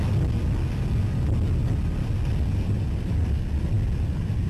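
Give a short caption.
Heavy rumble and roaring noise from a train wreck, recorded by a camera in the locomotive cab.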